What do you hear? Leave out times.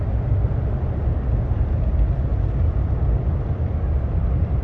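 Steady low rumble of highway traffic.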